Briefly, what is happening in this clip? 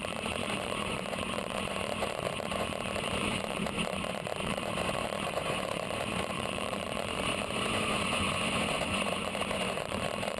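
Quarter midget race car's single-cylinder engine running at racing speed, picked up close by a microphone on the car. The engine note is steady, with small rises and falls in pitch through the laps.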